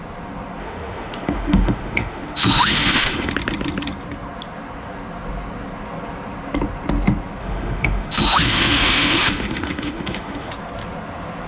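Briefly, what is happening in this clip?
DeWalt cordless drill spinning the crank of a miniature model M12B engine.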